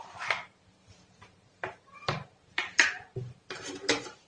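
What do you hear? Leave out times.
Fabric being handled and smoothed by hand on a sewing table: a run of short rustles and scrapes, some with a light click.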